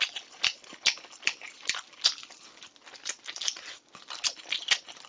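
Close-up biting and chewing of glazed Korean fried chicken (dakgangjeong), heard as a run of irregular crunchy clicks. The eater says the pieces are firm and chewy, like eating cartilage.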